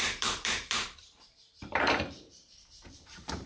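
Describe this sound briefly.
A hand file worked back and forth on a steel knife blade, one stroke after another.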